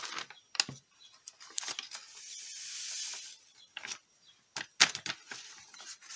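A sheet of paper being creased and handled, with a soft hiss from about two to three and a half seconds in as fine embossing powder slides off the paper into its jar, and a few light taps and clicks.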